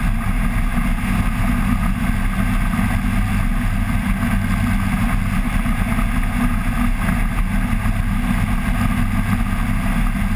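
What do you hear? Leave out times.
Flex-wing microlight trike's rear-mounted pusher engine and propeller running steadily in level flight, an even drone with no change in pitch.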